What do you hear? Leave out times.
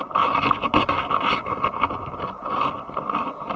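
Muffled rush of stream water heard underwater, with many small clicks and crackles throughout.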